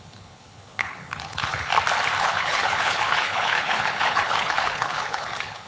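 Audience applauding in a large hall: the clapping starts about a second in, holds steady, and fades away near the end.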